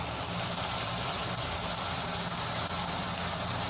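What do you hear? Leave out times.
Flour-coated cauliflower pieces deep-frying in hot oil in a pan: a steady sizzle with scattered small pops and crackles, over a low steady hum.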